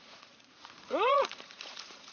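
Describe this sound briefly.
Long, steady breaths blown into a smouldering tinder bundle to coax a char-cloth ember into flame, swelling and fading with each breath.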